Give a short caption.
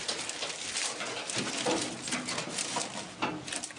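Dry straw rustling as it is handled and packed by hand into a metal lautering trough, layering the straw filter bed.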